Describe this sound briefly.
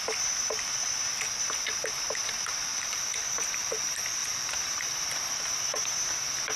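Wooden pestle knocking and mashing a wet spice mixture in a stainless steel bowl, in irregular strokes, over a steady high-pitched insect drone.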